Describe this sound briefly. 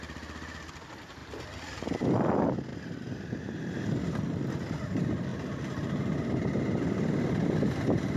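Motorcycle engine running at low speed on a rough dirt track, a steady low hum.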